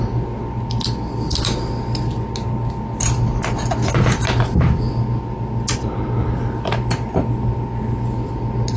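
Scattered metallic clicks and clinks of a Mul-T-Lock Interactive padlock and its key being handled as the lock is opened back up, with a cluster of louder knocks about three and a half to four and a half seconds in.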